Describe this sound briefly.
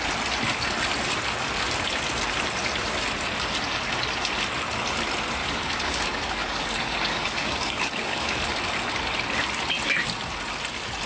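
Wort pumped through the recirculation arm of an all-in-one electric brewing system, pouring and splashing steadily onto the grain bed in the malt pipe during the mash.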